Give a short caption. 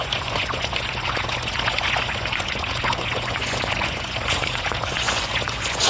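Water gushing from the open end of a black poly hose and splashing onto dry leaf litter as the line is flushed out.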